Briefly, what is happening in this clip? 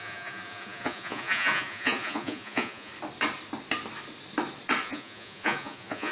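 Chicken pieces and onions sizzling in a stainless steel pan.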